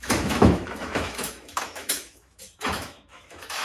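Metal hand tools clattering and knocking as they are rummaged through on a workbench and a hinged pegboard tool panel is swung open: a run of irregular clanks and clicks, the loudest less than a second in.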